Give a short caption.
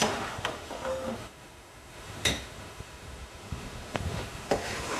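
A wooden spoon stirring sugar syrup boiling in a pot, with dough pieces sizzling as they fry in oil.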